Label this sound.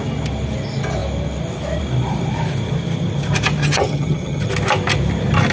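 clicks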